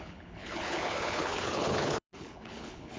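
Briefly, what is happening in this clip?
Toy RC stunt car's small electric drive motors and gears whirring as it drives over tile, rising and falling as it speeds up and slows.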